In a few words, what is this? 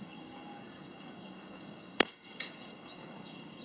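air rifle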